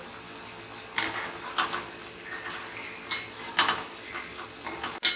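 Shankarpali dough pieces sizzling steadily as they deep-fry in hot oil in a kadhai, with a wire skimmer clinking against the pan about six times as they are stirred apart. The loudest clink comes near the end.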